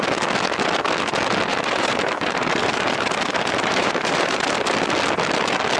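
Heavy rain and riding wind on a moving motorcycle's action-camera microphone: a dense, steady hiss shot through with constant crackling as raindrops strike the camera housing.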